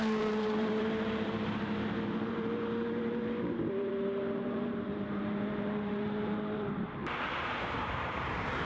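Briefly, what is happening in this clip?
Ferrari F430 and Bugatti Veyron supercars accelerating hard at high revs, with pitch steps like gear changes.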